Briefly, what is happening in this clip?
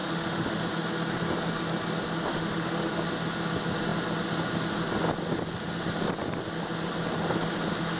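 John Deere WTS 9680 combine running at a steady drone while its unloading auger pours grain into a trailer.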